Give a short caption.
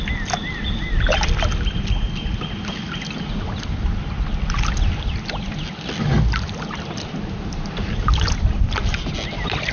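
Canoe being paddled: water splashing and dripping off the paddle with scattered light knocks over a low rumble.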